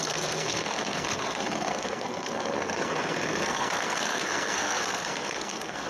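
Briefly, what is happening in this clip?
Vintage Marx tin-plate toy electric train running on its track.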